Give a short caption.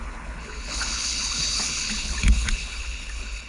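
A scuba diver breathing through a regulator underwater: slow hissing inhalations alternate with gurgling bursts of exhaled bubbles, a few breaths in all.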